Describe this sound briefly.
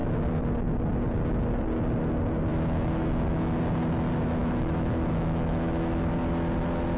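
Onboard sound of a small open-wheel race car at racing speed: the engine is held at high revs and climbs slowly in pitch along a straight under heavy wind rush.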